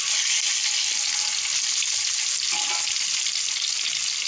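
Whole bananas deep-frying in hot oil in a wok: a steady crackling sizzle, with a spatula stirring and turning them in the oil.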